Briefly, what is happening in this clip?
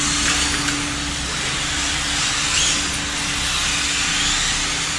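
Several Tamiya radio-controlled cars racing on a concrete floor, their electric motors whining up and down in pitch as they speed up and slow down through the corners.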